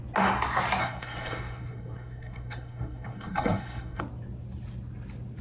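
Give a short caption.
Silicone spatula pressing grated zucchini crust into a glass baking dish, knocking and scraping against the glass.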